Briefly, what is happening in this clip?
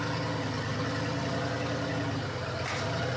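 Car-hauler semi truck's diesel engine running steadily at low speed as the loaded rig pulls slowly away.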